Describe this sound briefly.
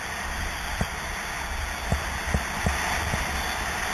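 Skis running fast over groomed snow at high speed, a steady rush of wind over the body-worn camera's microphone with a low rumble, broken by scattered sharp knocks from the bumps of the run.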